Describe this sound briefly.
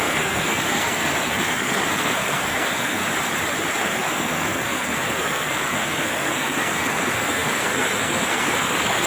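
Water rushing steadily over a small waterfall and rocky stream cascades into a pool, a continuous splashing hiss that swells and eases a little.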